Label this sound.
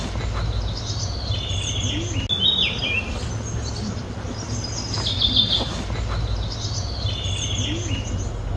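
bird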